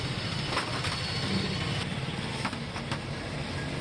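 An engine idling with a steady low rumble, with three sharp clicks, the first about a second in and two close together near the end.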